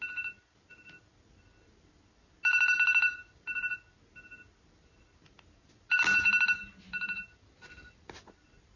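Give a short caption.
iPad alarm ringing.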